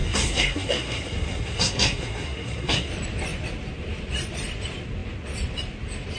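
Distant freight train rolling over a girder bridge: a steady low rumble with scattered metallic clinks from the wagons, easing slightly as the last wagons and the brake van pass.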